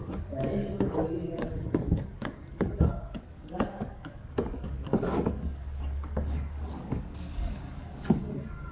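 Scattered light taps and clicks from hand work fitting window film to a car's rear glass, with a short hiss about three-quarters of the way through.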